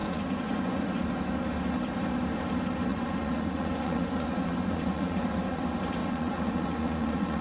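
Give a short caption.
Hino Blue Ribbon RC monocoque bus's diesel engine running steadily, with occasional light clicks over the drone.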